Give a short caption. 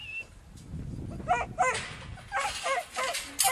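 A 10-month-old black-and-tan kelpie barking in short bursts while working sheep in steel pipe yards. Irregular knocks and noisy rustles run throughout.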